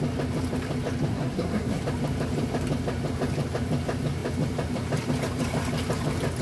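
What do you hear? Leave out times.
Top-loading washing machine running, a steady hum with a low drone.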